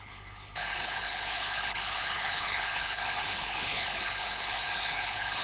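Andrew Barclay steam locomotive No. 10 standing with steam blowing off in a loud, steady hiss that starts abruptly about half a second in.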